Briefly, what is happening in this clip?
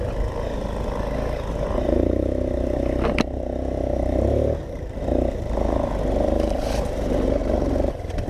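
Dirt bike engine running on a trail ride, its speed rising and falling as the throttle is worked, under heavy wind rumble on the microphone.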